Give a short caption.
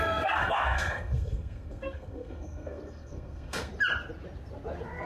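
A rooster crowing.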